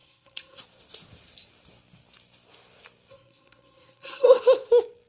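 Beagle giving three short, high yips in quick succession about four seconds in, begging for a snack, after a few seconds of faint scuffing and clicks.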